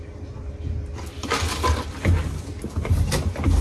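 Hard-shell suitcase being handled and tipped upright: a string of knocks and taps on the shell, with a heavier thump near the end.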